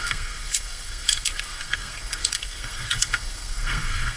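Steel via ferrata lanyard carabiners clicking and clinking against the safety cable and rungs as they are handled and clipped, sharp metallic clicks in small clusters of two or three, with a soft rustle of handling near the end.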